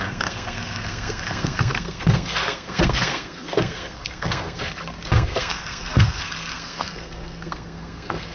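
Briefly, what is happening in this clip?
Water slapping against a bass boat's hull, with several irregular knocks over a steady low hum.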